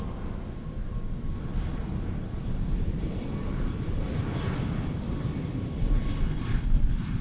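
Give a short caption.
Jet airliner taking off: its engines spool up to takeoff thrust.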